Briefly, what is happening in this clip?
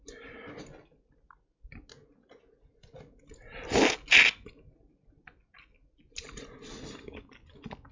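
Close-miked chewing and crunching of fast food, with wet mouth sounds coming in irregular bursts.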